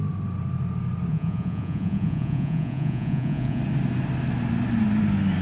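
Lamborghini Aventador's V12 engine running at low speed as the car rolls past. Near the end the engine note steps up in pitch and gets louder.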